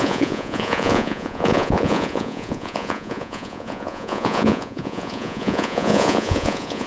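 Foil wrapping, paper and bubble wrap rustling and crinkling as they are pulled off a packed object by hand, with irregular crackles and a sharper knock about four and a half seconds in.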